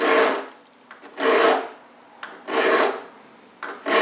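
Round chainsaw file rasping through a saw chain's cutter tooth in four even push strokes about 1.3 seconds apart, sharpening the cutting edge.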